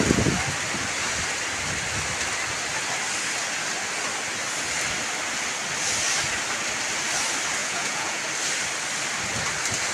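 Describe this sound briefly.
Steady rain falling on a wet concrete yard.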